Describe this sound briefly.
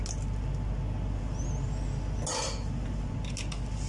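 A few scattered clinks and knocks as a metal measuring spoon and a vanilla bottle are handled and set down beside a glass mixing bowl.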